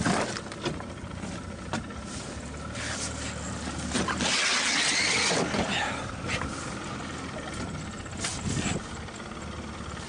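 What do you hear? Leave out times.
Small fishing boat's motor idling steadily, with scattered knocks on the boat.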